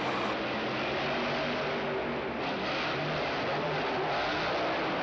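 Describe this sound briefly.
Monster truck engine revving hard, a loud, dense, continuous roar.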